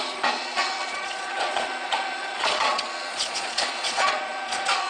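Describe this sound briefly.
Puffed wheat cake machine running: a steady mechanical hum under clusters of sharp pops, clacks and knocks as the moulds open and the cakes are ejected.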